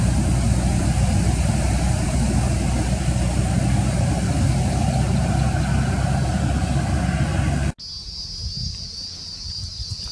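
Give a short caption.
Road train's diesel engine running close by as the rig drives through floodwater over the road, with a steady rush and hiss of water thrown up by its tyres.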